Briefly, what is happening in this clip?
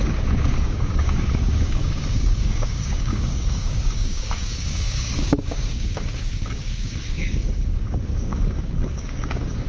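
Steady low rumble of a car driving along a rough dirt road, heard from inside the cabin: tyre, road and engine noise with an occasional small knock.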